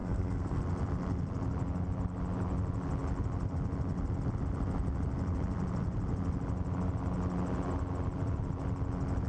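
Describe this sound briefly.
Gyrocopter's engine and pusher propeller running steadily in level flight, a constant drone heard from the open cockpit.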